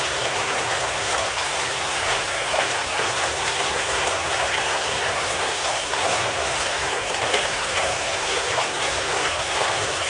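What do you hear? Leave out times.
Steady flowing-water sound like a running stream, even and unbroken. It serves as the masking bed of a subliminal audio program.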